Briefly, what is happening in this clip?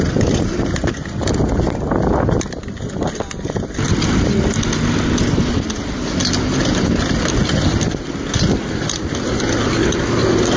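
Bicycle being ridden over a concrete sidewalk: tyre and wind noise on the microphone, with the frame rattling and clicking over the cracks in the pavement.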